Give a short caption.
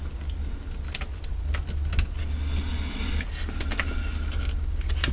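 Irregular small clicks and rattles of hands handling a circuit board and its wiring inside the plastic case of an Atari 410 cassette recorder, over a steady low hum.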